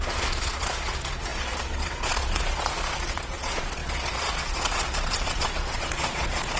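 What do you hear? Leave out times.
Foil sachet crinkling and crackling as a hand squeezes and shakes it to tip powder out.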